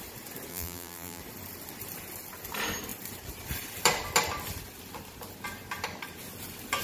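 A wooden spoon stirring raw rice and vegetables in a stainless steel saucepan. Several sharp knocks and clinks sound as the spoon hits the pan, the loudest about four seconds in.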